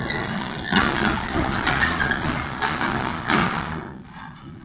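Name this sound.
truck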